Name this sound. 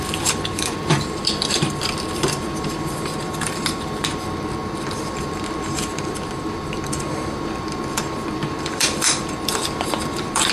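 toy figure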